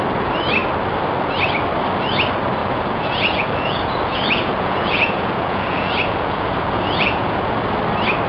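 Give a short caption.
Small birds chirping up in a tree.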